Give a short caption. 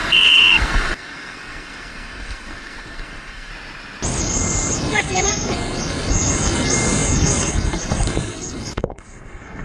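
Whitewater rapids rushing loudly around kayaks, heard close up from helmet and bow cameras in a series of short clips that cut in and out abruptly.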